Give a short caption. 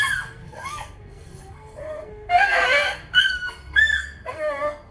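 Two cats yowling at each other in a standoff: a string of short, wavering calls that rise and fall in pitch, about nine in all.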